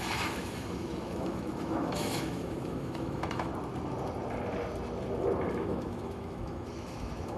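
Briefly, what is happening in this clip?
A metal cooking utensil scraping and knocking against a pot on the stove, with a handful of sharp clatters.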